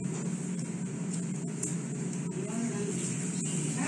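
Steady background hum and hiss, with faint, low talking in the room.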